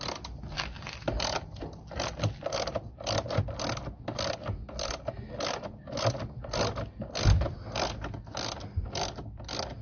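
Small hand ratchet clicking as it turns a T30 Torx bit on a screw in the Ryker's plastic side cover, a steady run of short clicks at about two to three a second.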